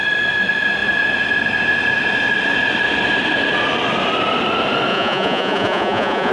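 Beijing Metro Line 11 train running through the station behind the platform screen doors: a steady high electric whine that drops to a lower, slightly rising tone about three and a half seconds in, over a rushing rail noise that grows louder towards the end.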